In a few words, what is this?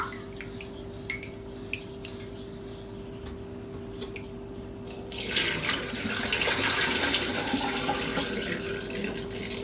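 tap water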